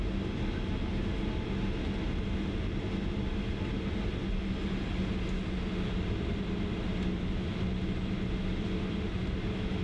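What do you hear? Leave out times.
Cabin noise of a Boeing 737-800 taxiing: the steady hum of its CFM56 engines and the rumble of the rolling airliner.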